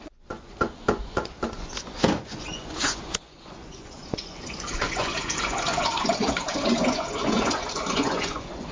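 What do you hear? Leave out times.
A metal spoon clinking and scraping against a plastic container, a string of sharp taps while Jello is stirred.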